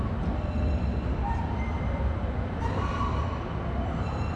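Steady low rumble of a large indoor play hall's background din, with faint distant voices and short tones coming and going.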